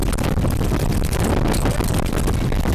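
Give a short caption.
Bicycle child trailer rolling over pavement, heard from a camera riding inside it: a loud, steady rumble and rattle of the trailer's wheels and frame that sets in as it starts moving.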